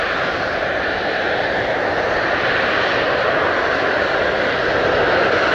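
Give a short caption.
Mitsubishi F-2 fighters' F110 turbofan engines running on the runway, slowly growing louder.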